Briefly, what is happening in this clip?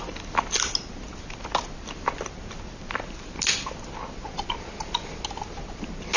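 Close-miked, sticky chewing and mouth sounds of someone eating wet edible clay paste (Tavrida clay), with irregular sharp clicks throughout and a few louder ones.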